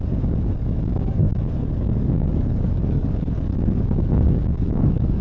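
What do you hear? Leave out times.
Motorcycle under way: engine running steadily with wind noise on the microphone, mostly low in pitch.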